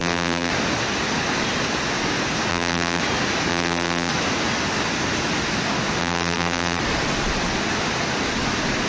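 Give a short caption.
Steady rush of whitewater pouring over a low waterfall and through the rapids below it.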